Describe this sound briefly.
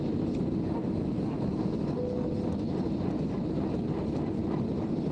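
Airbus A320's CFM56-5B engines at takeoff power, heard inside the cabin over the wing.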